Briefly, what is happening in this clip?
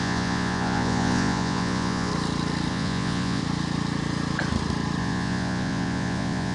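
Wheel Horse riding lawn mower's engine running steadily.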